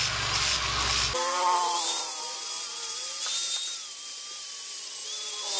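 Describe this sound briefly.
Angle grinder with a sanding disc grinding down one blade of a three-blade boat propeller, taking metal off the heaviest blade to balance it. A continuous grinding.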